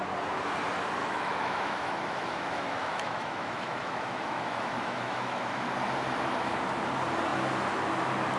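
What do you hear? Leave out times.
Steady outdoor vehicle noise: a low, even engine hum under a wash of traffic noise.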